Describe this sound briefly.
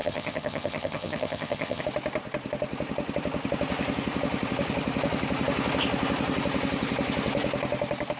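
Engine driving an assembled circular saw rig, running steadily with a rapid, even pulse.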